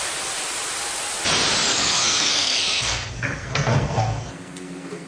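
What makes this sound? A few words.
angle grinder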